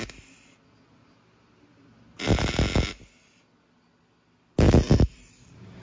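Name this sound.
MIG welder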